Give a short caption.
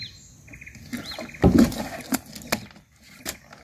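A few sharp knocks and thumps.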